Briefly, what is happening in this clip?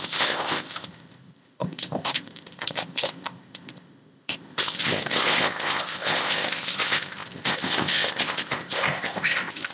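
Plastic wrappers and packaging crinkling and rustling as small items are handled and packed into a box, in two long bouts with small clicks and knocks between them.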